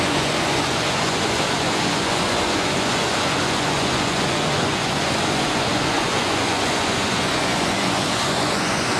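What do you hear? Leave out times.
Steady, even rushing noise of road traffic, with a faint low engine hum from the vehicles that comes and goes.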